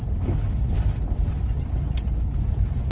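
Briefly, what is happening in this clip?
Sprinter cargo van driving along a gravel road, heard from inside the cab: a steady low rumble of engine and tyres, with scattered faint ticks.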